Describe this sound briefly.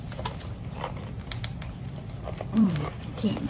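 Rustling, crinkling and small scrapes of artificial floral sprigs and dried moss as a wired floral stem is worked down into styrofoam, in scattered short clicks.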